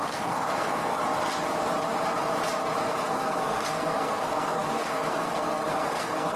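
Steam-powered sawmill running: a single-cylinder steam engine turns its flywheel and drives a flat belt, making a steady whirring hum of machinery with a sharp tick a little more than once a second.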